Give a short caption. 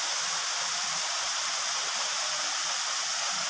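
Waterfall: the steady, hissy rush of falling water.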